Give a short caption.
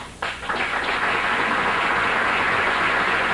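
Audience applause.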